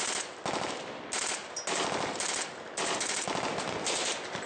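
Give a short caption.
Full-auto machine-gun fire, rapid shots running almost without a break.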